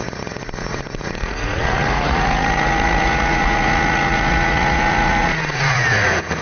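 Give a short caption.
Maruyama brush cutter's small 20cc two-stroke engine idling.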